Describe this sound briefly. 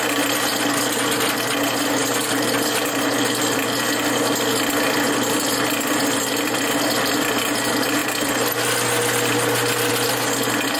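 Drill press running with a steady motor hum as its gold twist bit is fed down and drills through a small clamped steel mounting bracket.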